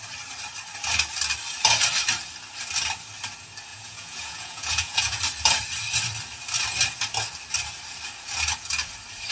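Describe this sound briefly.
10 mm steel balls rolling along the copper-wire tracks of a marble machine: a steady metallic rolling rattle broken by many sharp clicks and clinks.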